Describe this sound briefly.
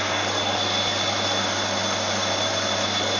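Metal lathe running steadily while a 1/8 in twist drill bores a hole in a small mild-steel part.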